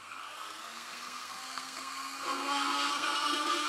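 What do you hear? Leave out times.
Dremel rotary tool with a small diamond bit switching on.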